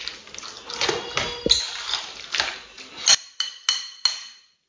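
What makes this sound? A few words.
utensil on bowl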